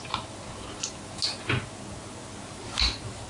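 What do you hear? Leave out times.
A ready-meal tray knocking and scraping against a ceramic bowl as a thick curry is tipped out into it.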